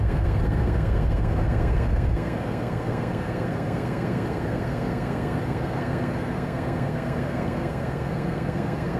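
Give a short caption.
Steady hum of ship's engine-room machinery running, made up of many steady tones.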